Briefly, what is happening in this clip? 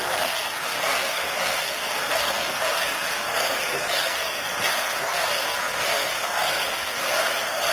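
Steady, continuous din of a large, dense crowd, with no single voice or beat standing out.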